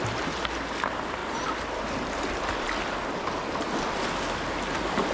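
River whitewater rushing steadily around a kayak, with small splashes from paddle strokes.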